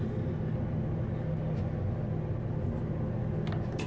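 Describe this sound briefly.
Steady low mechanical hum with a few light clicks of handling.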